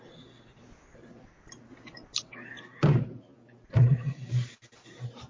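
A drink tumbler set down on a desk with a sharp knock about three seconds in, followed by a few softer thumps and a brief hiss, over a low steady hum.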